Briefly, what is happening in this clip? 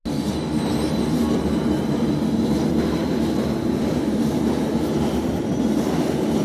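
Berlin U-Bahn train running on its rails.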